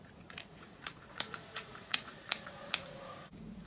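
A quick series of light, sharp clicks and taps, about eight of them, the loudest bunched in the middle. They come from a liquid foundation bottle being handled and its product loaded onto a makeup brush.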